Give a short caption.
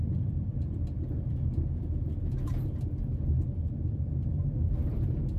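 Steady low engine and road rumble heard from inside the cabin of a moving car.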